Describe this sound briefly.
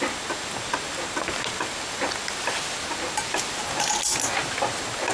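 Stepper motor stepping slowly as MOSFET transistors switch its coils in sequence.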